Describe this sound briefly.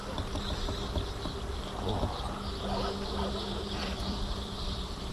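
Insects buzzing and chirping steadily, with a faint low hum underneath.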